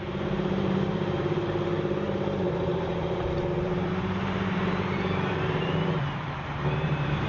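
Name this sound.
tractor engine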